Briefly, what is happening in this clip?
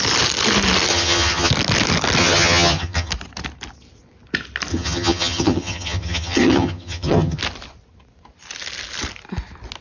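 Packaging being torn open and crinkled by hand while unboxing.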